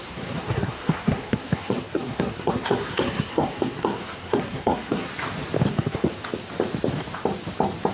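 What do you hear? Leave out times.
Writing on a lecture board.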